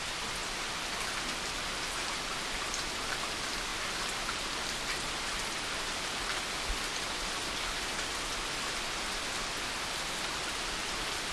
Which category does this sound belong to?
Sound effects > Natural elements and explosions